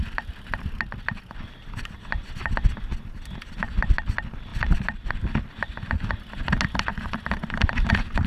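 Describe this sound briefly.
Mountain bike clattering over a rough dirt trail.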